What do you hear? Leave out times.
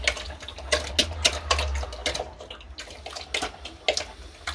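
A pig eating liquid kitchen slop from a trough: wet slurping and chewing with many short smacks.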